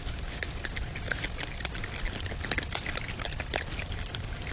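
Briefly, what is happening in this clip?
Coatis foraging in cracked corn and leaf litter: irregular sharp clicks and crunches of kernels and dry leaves.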